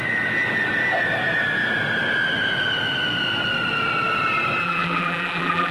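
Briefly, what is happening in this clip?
Four Pratt & Whitney J57 turbojets of a Boeing KC-135A as it passes overhead and lands: a steady roar with several high whines that fall slowly in pitch as the aircraft moves away.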